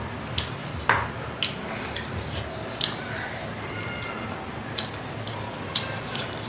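Eating rice and chicken curry by hand: fingers working the food on a plate and chewing, heard as scattered short, sharp clicks and smacks over a quiet background.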